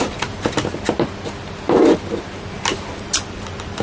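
Craft knife cutting through card: a run of small clicks and scratchy ticks, with a louder scuff about two seconds in.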